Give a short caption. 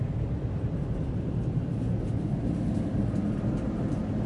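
Wash World high-velocity car wash dryer blowing air over the van, a loud, steady rush of air heard from inside the vehicle.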